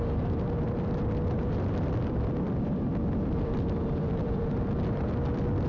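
Sport motorcycle running at a steady highway cruising speed, its engine note held at one even pitch under loud rushing wind on the bike-mounted microphone. The sound cuts in abruptly at the start.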